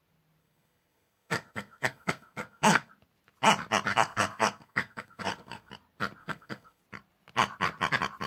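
A rapid run of short pig-like grunts and squeals, voicing toy pigs in place of words, starting about one and a half seconds in and going on in quick bursts for about eight seconds.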